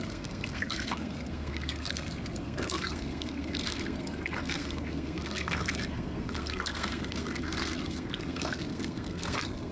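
Hands washing in shallow pond water at the bank: a continuous run of small splashes, sloshing and trickling as the hands are rubbed together and rinsed.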